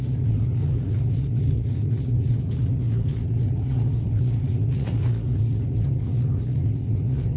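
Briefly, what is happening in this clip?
Steady low hum, unchanging throughout, with a few faint soft clicks scattered over it.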